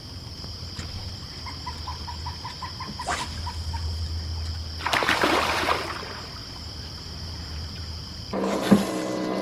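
Evening riverside ambience with steady high insect chirring. About one and a half seconds in comes a quick run of about eight pulsed calls, and about four and a half seconds in there is a splash lasting about a second. Near the end the sound cuts to a different, lower hum.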